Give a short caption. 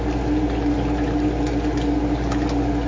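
Breaded chicken pieces deep-frying in a pan of hot oil: a steady bubbling of the oil over a constant low hum, with a few sharp clicks of a metal utensil against the pan as the pieces are turned.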